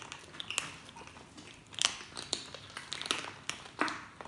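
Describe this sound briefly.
Young kittens crunching dry kibble: a steady scatter of small crunches and clicks.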